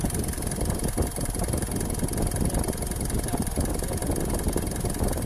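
Mitsubishi Strada turbo-diesel engine idling, heard close up in the engine bay, with a loud, uneven low rumble throughout.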